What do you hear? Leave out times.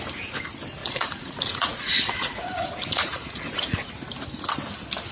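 Dry twigs snapping and crackling faintly in a small, just-lit fire of twigs and dried dung cakes under an iron wok, with a few sharp snaps scattered through.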